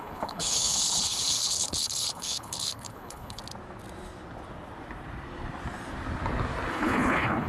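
A periodical cicada held in the hand buzzing in a high, hissing drone that breaks off and restarts several times and stops about four seconds in: the distress buzz a cicada gives when handled. Near the end there is a short, louder rush of lower noise.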